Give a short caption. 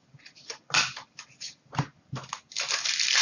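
A few sharp taps as trading cards are handled.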